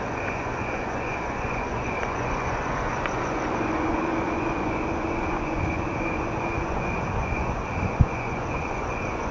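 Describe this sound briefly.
A car approaches and passes on the road, its noise rising to a peak and falling away, over crickets chirping.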